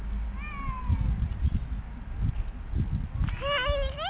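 A toddler's high-pitched squeals: a short falling one about half a second in and a longer, wavering one near the end. Low rumbling noise sits on the microphone throughout.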